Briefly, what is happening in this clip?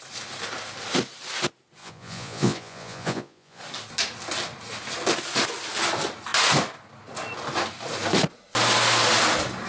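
Large cardboard boxes being handled, carried and set down: scattered knocks, thumps and scuffs of cardboard on a wooden floor.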